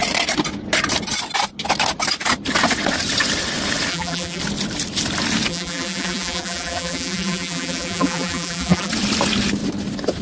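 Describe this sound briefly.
Dishes being washed under a running tap in a stainless steel sink: the steady sound of running and splashing water.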